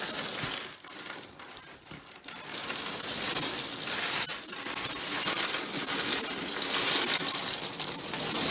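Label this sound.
LEGO pieces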